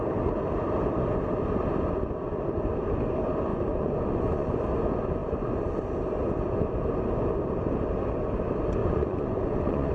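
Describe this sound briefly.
Steady in-car noise of a BMW being driven at moderate speed on a wet circuit: the engine running under a constant hiss of tyres on wet tarmac, with no sharp changes.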